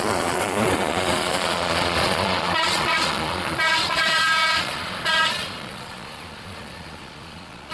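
Rumble of a diesel-hauled passenger train running past, fading as it draws away. From about two seconds in, a multi-note horn sounds five short blasts, with one fainter blast near the end.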